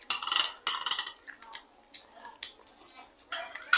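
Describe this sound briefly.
Steel spoon and fork scraping and clinking against plastic bowls as noodles are scooped and eaten, in irregular quick clicks and scrapes.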